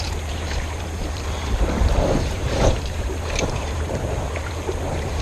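Steady rush of a shallow creek running over a riffle, with wind rumbling on the microphone and a few brief soft scuffs.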